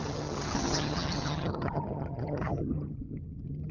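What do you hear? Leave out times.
Surf water rushing and splashing around a surfboard riding a wave, with wind buffeting the microphone.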